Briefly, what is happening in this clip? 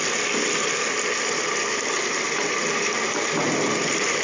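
Mutton and masala sizzling in hot oil in an open pressure cooker, a steady frying hiss. A few sharp clicks and knocks come through it as chopped tomatoes are tipped in from a steel plate.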